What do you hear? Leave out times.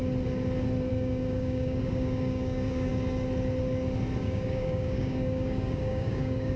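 Honda Civic Type R FD2's 2.0-litre naturally aspirated K20A inline-four running at high revs in sixth gear near top speed, heard from inside the cabin: a steady, loud engine drone whose pitch climbs slowly.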